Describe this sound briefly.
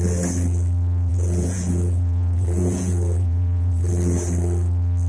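Steady low drone of an aircraft in flight, heard inside the cockpit.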